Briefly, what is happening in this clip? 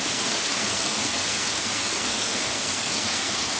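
Waterfall rushing.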